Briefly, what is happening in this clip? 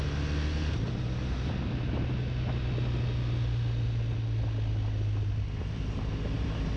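BMW touring motorcycle engine running under way, its low note shifting in pitch a few times.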